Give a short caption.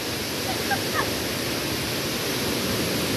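Steady rushing of a waterfall, growing a little louder as it comes closer.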